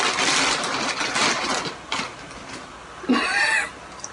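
Plastic carrier bag rustling and crinkling for about two seconds, then a short vocal sound a little over three seconds in.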